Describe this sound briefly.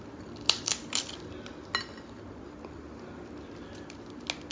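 Shell of a boiled blue crab cracking and snapping as it is pulled apart by hand.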